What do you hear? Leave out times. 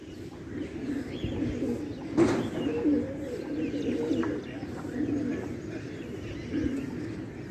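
Domestic pigeons cooing.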